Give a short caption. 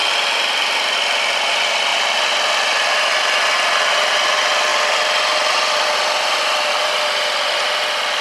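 Honda Crea Scoopy 50 cc scooter engine idling steadily.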